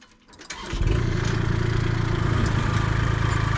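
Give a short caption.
Low voices and a few metal clinks.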